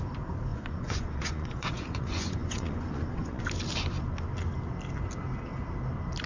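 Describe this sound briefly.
Close-up eating sounds: chewing, with scattered small clicks and scrapes, over a steady low rumble.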